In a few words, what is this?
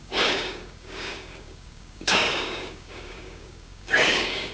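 breathing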